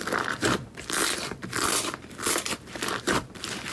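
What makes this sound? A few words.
slime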